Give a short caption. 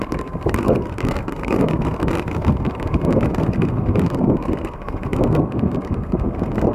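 Wind buffeting the microphone of a camera carried on a moving bicycle: a continuous, gusty low rumble that rises and falls, with the rolling noise of the ride underneath.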